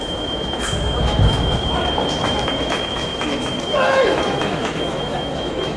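Fencing hall ambience during several sabre bouts at once: many sharp clicks and knocks over a general din, a voice crying out about three and a half seconds in, and a thin steady high-pitched tone throughout.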